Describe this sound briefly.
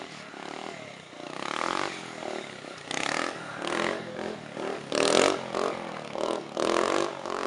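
Yamaha pit bike engine revving in repeated bursts as the bike is ridden, the throttle opened and closed again and again.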